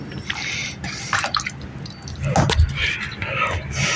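Ladle scooping stew in a slow cooker: soft wet sloshing and dripping, with a few utensil clicks and one sharper knock a little past halfway.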